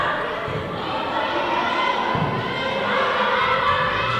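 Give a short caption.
Young spectators and players shouting and cheering over a volleyball rally in a gym, many high voices at once.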